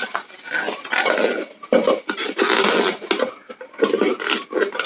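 A clear plastic clip-on lid being fitted onto a steel bowl: small clicks, knocks and scrapes of plastic on metal as the lid is seated and its clip latches are fastened, with a sharper click near the end.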